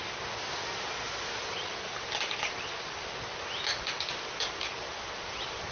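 A lynx chewing and tearing raw meat: a few sharp clicks and crunches near the middle, then a quicker run of them a little later, over a faint steady outdoor hiss.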